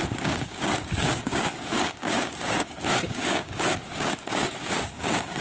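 A woven sack full of sea urchins being swished back and forth in seawater, sloshing and splashing in an even rhythm about two to three times a second, which scrubs the spines off the urchins.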